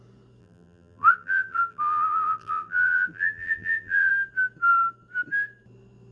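A person whistling a short tune of a dozen or so notes, some held with a slight wobble, starting about half a second in and stopping about a second before the end.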